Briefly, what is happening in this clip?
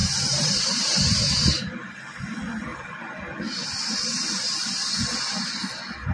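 A person hissing in long drawn-out breaths.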